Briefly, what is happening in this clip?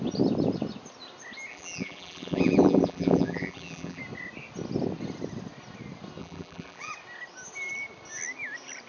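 Small songbirds singing, with many quick high chirps and short trills throughout.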